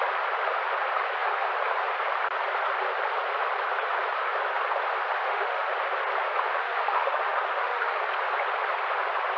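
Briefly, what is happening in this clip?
Shallow woodland stream running over rocks, a steady unbroken rush of water.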